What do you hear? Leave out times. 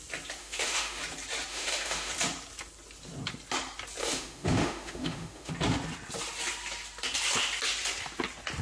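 A plastic bag crinkling as baking soda is shaken out of it into a tray of hot water, with scattered clicks and knocks.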